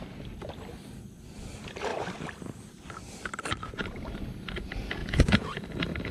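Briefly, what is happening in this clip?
Irregular splashing and sloshing around a plastic fishing kayak, with knocks and sharp clicks from rod and line handling, while a hooked fish is played on a hard-bent rod.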